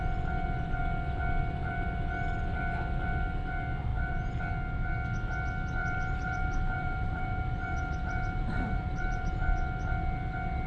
Zhongzheng W. Rd., Dacun Township - Next to the railway crossing
Next to the railway crossing, sound of the birds, Traffic sound